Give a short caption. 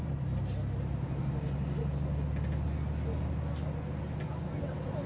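A bus engine running as the bus drives, heard from inside the passenger cabin, its low drone rising and falling in pitch with the bus's speed.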